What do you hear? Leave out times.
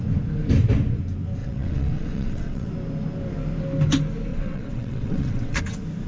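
JCB telehandler's diesel engine running steadily at low revs, heard from inside the cab as the machine creeps to a stop. A few sharp clicks and knocks sound over the engine.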